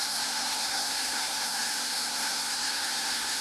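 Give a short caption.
Geprc Cinelog 35 FPV drone's motors and propellers whining.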